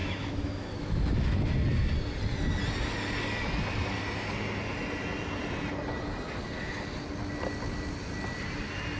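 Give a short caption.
Electric motors of a Huina RC excavator whining as it swings and works its boom and bucket, the pitch rising and falling with each move over a steady low hum.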